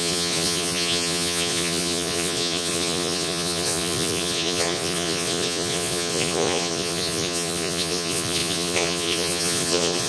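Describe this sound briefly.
Whole peeled potatoes sizzling steadily as they fry in hot oil in a metal kadai, with a few light clicks of a metal spatula turning them.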